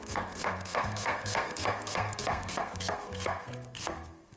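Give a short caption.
Chef's knife chopping a red onion on a wooden cutting board.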